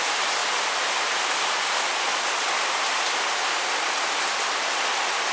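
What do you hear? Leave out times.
Heavy rain pouring steadily onto grapevine leaves and a paved yard: a dense, even hiss that holds without let-up.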